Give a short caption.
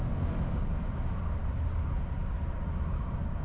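Inside the cabin of a W212 Mercedes-AMG E63 on the move, its twin-turbo V8 gives a steady, low engine note under a haze of road noise.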